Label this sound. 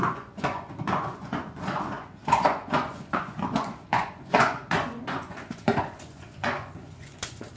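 horse hooves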